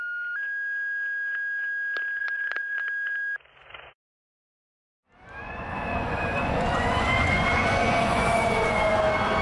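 Two steady alert tones in a row, a short lower tone then a longer higher one with a few clicks, in the pattern of a fire dispatch tone-out. After a short gap, a fire engine's siren fades in over the rumble of its engine, winding slowly in pitch as the truck approaches.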